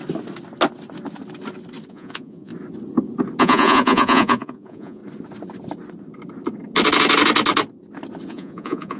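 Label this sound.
power drill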